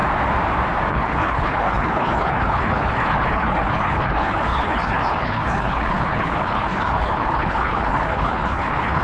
In Sichtweite der A5 dieselbige aufgenommen. Dazwischen liebliches Vogelkonzert.
Ötigheim, Germany, 9 May 2019, 09:07